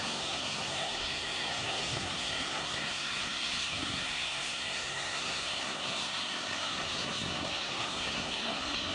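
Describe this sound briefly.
Porter Airlines Bombardier Dash 8 Q400's twin Pratt & Whitney Canada PW150A turboprops running at taxi power as the airliner taxis and lines up on the runway. It is a steady, unbroken engine hum and whine with a propeller rush over it.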